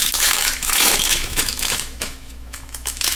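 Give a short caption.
Foil trading-card pack wrappers being torn open and crinkled.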